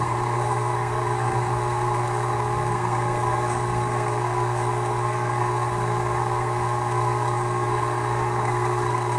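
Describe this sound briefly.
Steady low electrical hum of running aquarium equipment, unchanging throughout, with a few fainter steady tones above it.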